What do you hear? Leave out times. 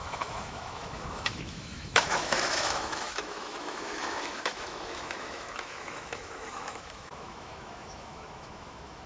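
Skateboard wheels rolling on concrete, broken by the sharp clacks of boards popping and landing, across several short clips cut one after another.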